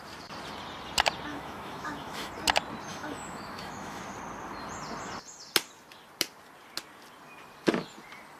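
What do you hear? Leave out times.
Hands working flour and dough in a large earthenware bowl and setting plates down on a wooden table: scattered light taps and knocks over a steady outdoor background hiss.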